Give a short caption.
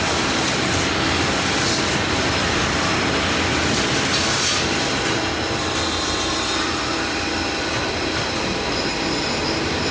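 CNC metal-spinning machine forming a stainless steel (SUS 304) workpiece: the spinning part and forming roller give a steady loud running noise with a strong high hiss, broken by occasional sharp ticks.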